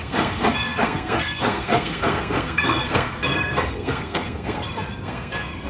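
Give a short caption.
Narrow-gauge Baldwin 2-8-2 steam locomotive 192 pulling away with its passenger train: a regular run of exhaust chuffs with hissing steam, getting louder for a while as it passes close by.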